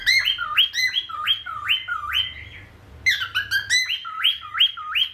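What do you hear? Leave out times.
Cockatiel singing.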